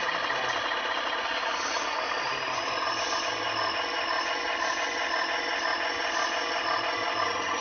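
Zimo sound decoder in an Aristocraft G-scale GE U25B model locomotive playing a diesel engine sound through its speaker: a steady drone with a high whine that rises in pitch between about one and three seconds in as the engine sound revs up, while the train is still moving slowly, which the owner thinks is too fast a rev-up for the speed.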